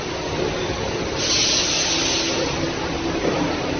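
CNC turret punch press running with a steady mechanical hum and no punching strokes. About one and a half seconds in, compressed air hisses for about a second, and a faint whine joins the hum after it.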